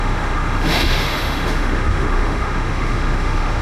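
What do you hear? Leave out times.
Steady low background rumble of room noise.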